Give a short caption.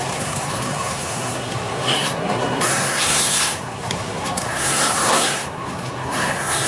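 Stick arc welding on a steel frame: the arc's irregular crackling hiss comes and goes in stretches, between clinks and scrapes of steel bar pieces being handled and set in place.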